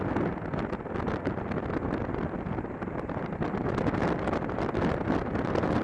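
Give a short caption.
Wind buffeting a helmet-mounted camera microphone on a moving motorcycle, with the bike's engine running underneath.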